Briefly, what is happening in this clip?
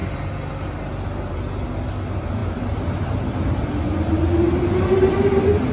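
Stockholm metro trains pulling out of a station. First a modern C30 train accelerates away with a rising motor whine over its wheel rumble.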